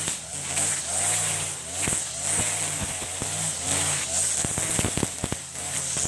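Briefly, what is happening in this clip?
Echo RM-435 two-stroke brush cutter spinning nylon trimmer line through short grass. The engine revs up and down with sharp ticks as the line strikes debris.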